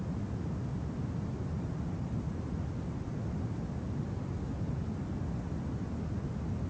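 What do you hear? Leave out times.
Steady, unchanging white noise with most of its weight in the low range, a continuous deep hiss. It is a baby-soothing noise track, meant to imitate the sound of the womb.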